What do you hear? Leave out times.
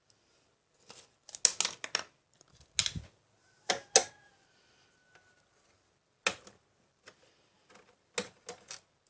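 Irregular clicks, taps and clinks of a screwdriver and small screws on the plastic back cover of a Hanns-G HW173a LCD monitor as it is unscrewed, with screws dropped into a glass dish.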